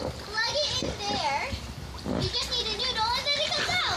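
Young children's voices at play: high-pitched, wavering cries and calls without clear words.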